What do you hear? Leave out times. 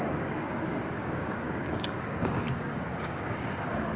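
Steady low outdoor rumble, with a few light clicks and knocks from hands working on a green plastic storage box lid.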